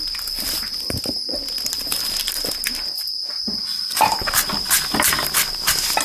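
Kitchen knife cutting garlic on a wooden cutting board: a few soft knocks early, then a quick run of sharp knocks on the board in the second half. A steady high-pitched insect trill runs underneath.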